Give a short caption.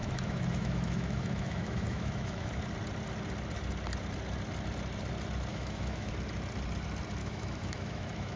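Vintage tractor engines running at idle, a steady low engine note.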